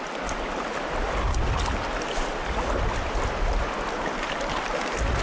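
Steady rush of a shallow river's current running over a rocky bed, with occasional low rumbles.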